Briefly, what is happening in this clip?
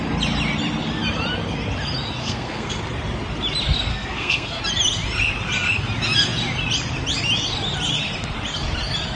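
Many birds chirping and calling over one another in a dense chorus of short, high notes.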